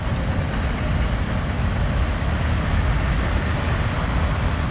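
Steady low rumble with an even hiss and no distinct events: outdoor harbour background noise.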